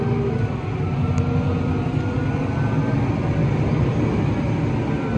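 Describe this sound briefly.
Tractor engine running steadily, heard from inside the cab while driving over a rough field.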